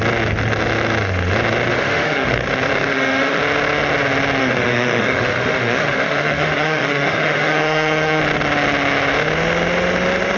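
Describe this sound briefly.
Onboard sound of a Tamiya radio-controlled buggy driving on an asphalt road.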